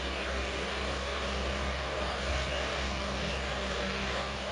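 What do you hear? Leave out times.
ASV SR-80 Posi-Track compact track loader's turbocharged diesel engine running steadily at close range, with a constant low drone.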